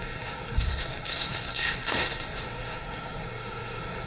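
Trading cards being handled: a few short clicks and rustles as a stack is picked up off the mat and the cards are slid against each other, the sharpest about two seconds in.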